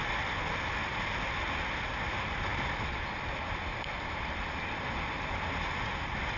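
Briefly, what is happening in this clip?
Steady rush of wind over a roof-mounted camera, mixed with tyre noise from a car driving along a dirt road.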